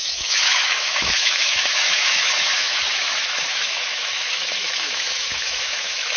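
A whole fish deep-frying in hot oil in a pot: a steady, dense sizzle with fine crackling, filling out about half a second in.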